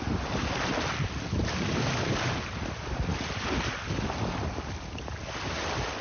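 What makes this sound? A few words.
sea waves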